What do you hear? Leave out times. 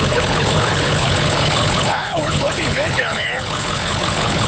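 Ford F-350's 7.3 Powerstroke turbo-diesel V8 idling steadily.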